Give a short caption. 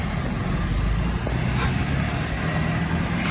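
A vehicle engine running at idle, a steady low rumble.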